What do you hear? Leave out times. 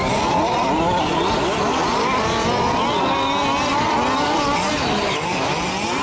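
Several two-stroke petrol engines of 1:5-scale RC race cars running together, their pitch rising and falling as they rev up and back off.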